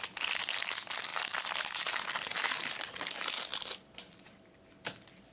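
Shiny trading-card pack wrapper crinkling loudly as it is pulled from the box and opened, for about four seconds, then quieter handling of the cards with a single click near the end.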